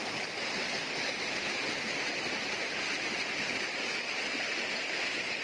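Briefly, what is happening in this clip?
Water of a rocky forest stream rushing and pouring over rocks and small cascades, a steady, unbroken rush.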